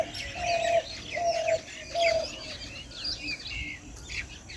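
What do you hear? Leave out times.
Wild birds calling around a pond.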